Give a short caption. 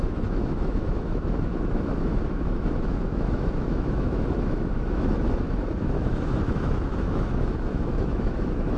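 Kawasaki Versys 650 motorcycle cruising steadily at road speed: its parallel-twin engine running under a constant rush of wind and road noise, with no gear changes or revving.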